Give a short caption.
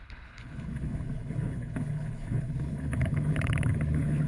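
Suzuki outboard motor running on a small inflatable boat underway, a steady low drone with water and wind noise.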